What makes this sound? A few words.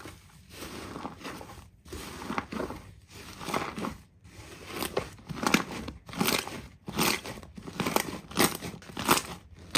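slime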